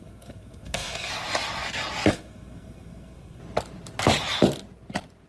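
A cat's plastic cone collar knocking and scraping against tile floor and wall: a few sharp knocks, the loudest about two seconds in, with a scraping rustle before it and a quick pair of knocks around four seconds.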